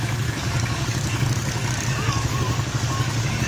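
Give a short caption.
GE U40 diesel-electric locomotive hauling a long freight train, its engine running with a steady low drone that grows louder as the train approaches.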